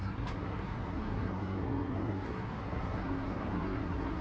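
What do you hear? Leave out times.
Onboard sound of a track car's engine under hard driving, heard inside its bare, caged cabin: a loud, steady engine note whose pitch rises and falls as the driver accelerates and lifts, over low tyre and road rumble.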